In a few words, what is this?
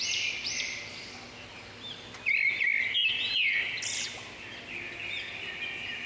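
birds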